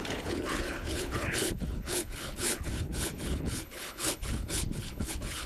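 Handsaw cutting lengthwise through a piece of scrap timber to cut out a wedge, a rasping push-and-pull stroke repeating about four times a second. The strokes are less regular for the first second or so, then settle into an even rhythm.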